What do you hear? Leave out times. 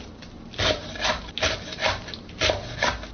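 Kitchen knife chopping blanched wild water dropwort (minari) into short pieces on a wooden cutting board.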